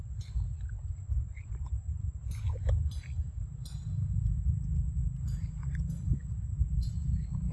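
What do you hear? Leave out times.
A macaque chewing ripe mango.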